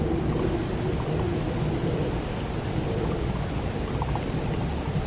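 Steady low noise of a kayak sitting on calm water, with a few faint light ticks.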